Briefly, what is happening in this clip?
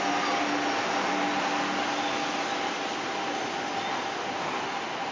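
SuperVia electric commuter train running on the rails: a steady rumble and rattle of wheels on track.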